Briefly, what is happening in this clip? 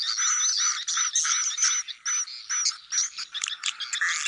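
Edible-nest swiftlet colony call: many swiftlets twittering together, a dense, unbroken stream of rapid clicks and high chirping trills. It is a swiftlet-house lure sound of the 'colony' type, used to draw young swiftlets into a new building.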